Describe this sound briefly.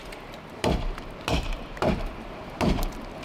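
Axe chopping into dead, weathered wood.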